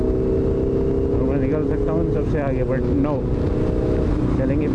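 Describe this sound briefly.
Honda CBR650F inline-four engine pulling through the gears on the road.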